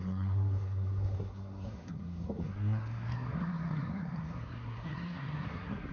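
A 4x4 SUV's engine running under load as it drives through deep snow: a steady low drone that steps up in pitch about two and a half seconds in as the revs rise, then fades as the vehicle pulls away.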